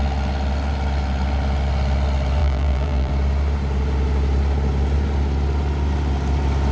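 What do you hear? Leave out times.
Tractor-drawn forage harvester chopping standing maize and blowing it into a forage wagon, with the tractor engines running steadily under load.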